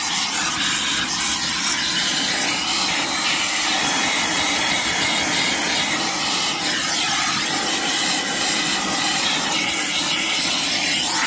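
Blue-Point compressed-air vacuum running steadily with a loud rushing hiss, sucking debris out of the engine valley of a 6.5 diesel.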